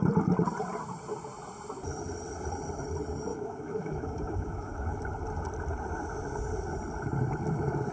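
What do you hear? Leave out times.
Scuba diver breathing through a regulator underwater: a short high hiss on each inhale.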